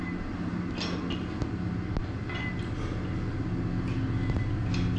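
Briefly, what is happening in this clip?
Plate-loaded dumbbells being curled.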